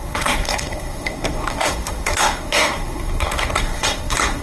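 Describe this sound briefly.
Typing on a computer keyboard: irregular runs of key clicks, with a few louder single keystrokes and short pauses between bursts, over a faint steady hum.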